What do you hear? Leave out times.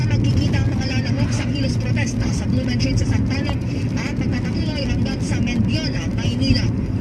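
Steady engine and road drone inside a moving car's cabin, with a voice faintly over it.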